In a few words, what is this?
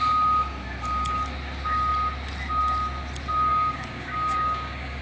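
backup alarm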